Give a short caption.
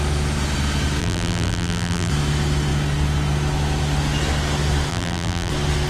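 Freight train cars (tank cars, boxcars and gondolas) rolling past on the rails: a steady low rumble of wheels on track.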